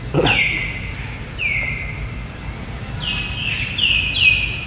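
Five short, high-pitched animal calls over steady outdoor background noise. Each call drops sharply in pitch and then holds for a moment; the last three come close together near the end.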